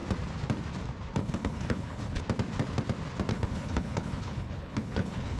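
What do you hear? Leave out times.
Fireworks barrage (vedikettu) going off in a rapid, unbroken run of bangs and crackling.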